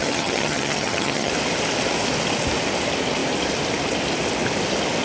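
Fish pieces frying in hot oil in a small pan over a wood fire: a steady sizzle with fine crackling.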